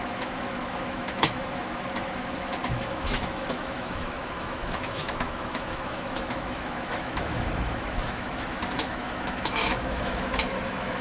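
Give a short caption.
Dis1 tabletop steam distiller running while distilling lemongrass: a steady hum with many small, irregular ticks and clicks throughout.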